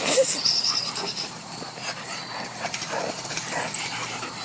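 A dog panting faintly, with a short noisy burst right at the start and a brief high-pitched squeak about half a second in.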